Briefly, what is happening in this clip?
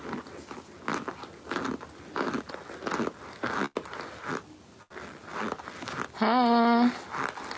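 Chewing and crunching on chunks of cornstarch, a run of soft, irregular crunches.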